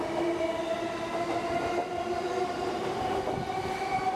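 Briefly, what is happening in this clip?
E233-series electric train pulling away.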